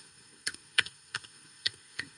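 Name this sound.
laptop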